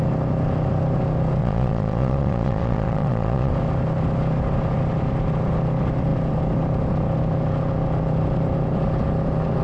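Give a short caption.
Kawasaki Versys 650's parallel-twin engine running at a steady cruise, its pitch holding even, with wind rushing over the microphone.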